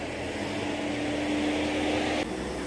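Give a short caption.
Steady low hum of a running engine over street background noise.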